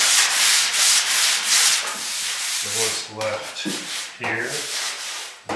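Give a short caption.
A mallet tapping a dent out of a Citroen DS trunk lid in rapid, even strikes, with the panel ringing, broken by a short pause.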